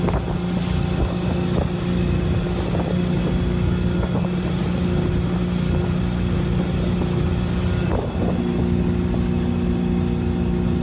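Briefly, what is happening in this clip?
Speedboat engine running steadily at speed, with wind and rushing water and a few short thuds.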